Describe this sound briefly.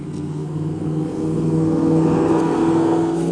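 2000 Ford Mustang GT's 4.6-litre V8 through an SLP Loudmouth exhaust, accelerating through the gears as it comes up the road.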